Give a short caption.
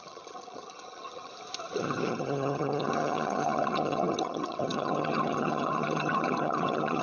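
Scuba diver breathing through a regulator, heard underwater.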